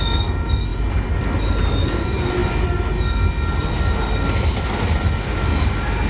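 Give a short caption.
Freight train of lumber cars and covered hoppers rolling past close by, wheels and cars rumbling and clanking.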